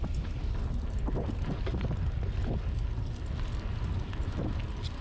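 Mountain bike rolling slowly over pavement with wind rumbling on the camera microphone, and irregular light clicks and knocks from the bike as it rides.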